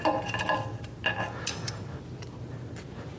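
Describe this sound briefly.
Small steel washers and socket-head cap screws clinking as they are handled and fitted to a servo motor's mounting plate, with a hex key turning the screws. Short metallic clinks with a brief ring come in scattered clusters.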